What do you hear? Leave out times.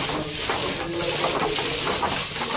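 Electrical wires rubbing and scraping as they are drawn through plastic wall conduit, a continuous uneven scraping.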